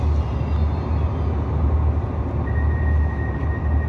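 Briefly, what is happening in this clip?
Interior of an Irish Rail 2800 class diesel railcar: the underfloor diesel engine and running gear give a steady low drone as the train rolls slowly to a stop.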